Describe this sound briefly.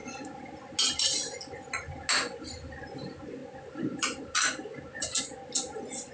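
A metal spoon clinking and scraping against a metal kadhai as cornflour slurry is stirred into milk: irregular light clinks.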